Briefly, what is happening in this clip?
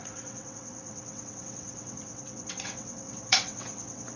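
Torque wrench on the main bearing cap bolts of a Ford 302 V8.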